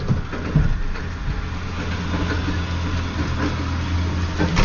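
Heavy goods vehicle's diesel engine running, heard from inside the cab as a steady low hum, with a few light clicks and one sharp knock near the end.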